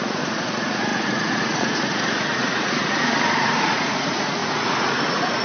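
Steady outdoor background noise with no distinct event, and a faint high whistle near the end.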